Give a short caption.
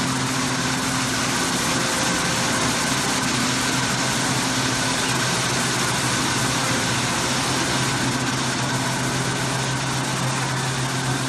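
Steady machinery drone of an aluminium checker plate production line.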